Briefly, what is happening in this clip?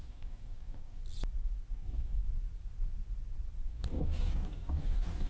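Fishing boat on the water.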